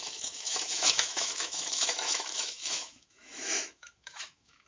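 Plastic crinkling and rustling while the new diaphragm and compression-chamber parts for the septic-tank air blower are handled, continuous for about three seconds. It then thins to a few short rustles and light taps.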